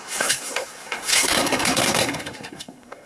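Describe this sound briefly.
Old two-cylinder marine engine, fuelled through a gas-soaked rag instead of a carburettor, being cranked and firing in loud irregular pops.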